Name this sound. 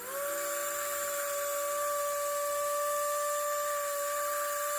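DC motor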